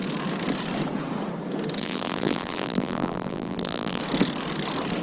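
Fishing reel being wound in three spells of about a second each, a whirring with fine clicks, as a hooked fish is reeled up to the kayak.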